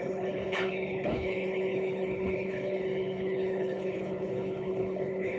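Steady humming drone in the room, with two sharp clicks about half a second apart a little over half a second in.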